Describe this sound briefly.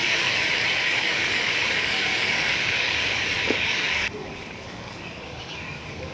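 Steady sizzling of pork and spices frying in a metal wok.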